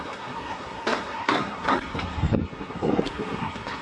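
Terracotta clay roof tiles clacking and knocking as they are handled and set in place, a series of sharp knocks with one heavier thud about two and a half seconds in.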